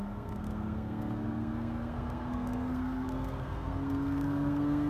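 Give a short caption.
BMW 330i's N52B30 straight-six, with a BMW Performance rear silencer, accelerating hard from inside the cabin, its note climbing steadily with the revs.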